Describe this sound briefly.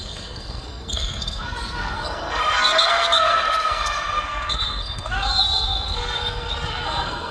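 A basketball bouncing on a gym floor during a women's basketball game, with low thuds throughout.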